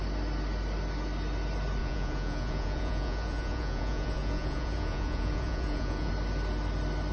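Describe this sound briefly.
DMG MORI DMC 80 U duoBLOCK five-axis machining center running with coolant spraying, heard through its closed enclosure: a steady mechanical hum with a faint high steady whine, no change in level.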